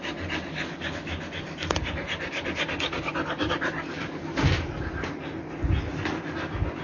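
Siberian husky panting rapidly and evenly, which the owner puts down to the heat even with the air conditioning on. A couple of soft thumps about four and a half and five and a half seconds in.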